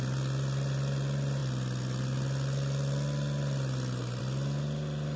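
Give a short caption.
New Holland tractor's diesel engine running hard under load while it reverses a heavily loaded sugarcane trailer, holding a steady high speed.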